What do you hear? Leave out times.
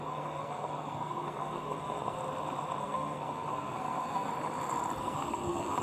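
Aquarium pump running steadily: a constant low hum under an even rushing noise.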